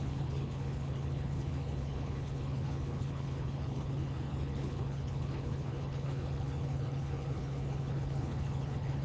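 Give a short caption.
Helicopter in flight, a loud, steady engine and rotor drone that does not change.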